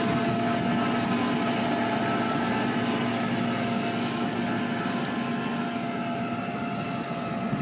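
Tractor engine running steadily under load, towing a gravel mole drain plough through grassland, growing slowly quieter as it pulls away.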